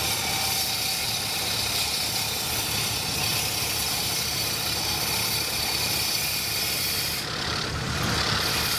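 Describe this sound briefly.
Walk-behind road cutter driven by a Kubota single-cylinder diesel engine, running with a pulsing low chug.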